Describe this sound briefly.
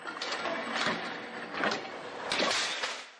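Factory workshop clatter.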